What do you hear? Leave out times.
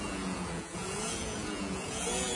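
Car engine revving up and down several times, its pitch rising and falling, heard from inside the cabin.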